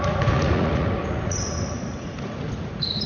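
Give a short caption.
Basketball game on a hardwood court: sneakers squeaking in short, high chirps, a basketball being dribbled, and players' voices calling out.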